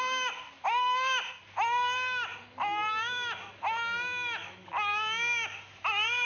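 Baby crying: a run of seven wails, one about every second, each rising sharply and then holding level before it drops off.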